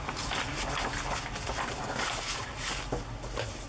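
Paper and card pages being handled and shifted by hand on a cutting mat: a string of soft rustles and taps.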